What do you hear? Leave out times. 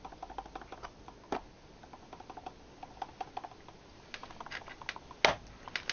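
Battery-powered WWS static grass applicator being shaken over the layout: a steady patter of light, fast ticks and rattles.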